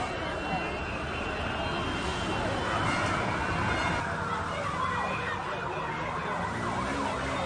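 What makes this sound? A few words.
police siren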